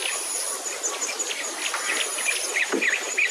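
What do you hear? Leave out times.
Outdoor birdsong.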